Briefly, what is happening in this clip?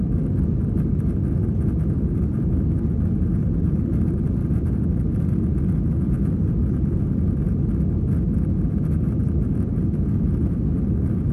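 Steady, deep rumble of an Airbus A321-231's IAE V2500 turbofan engines and the rushing air, heard from inside the cabin with the aircraft in flight.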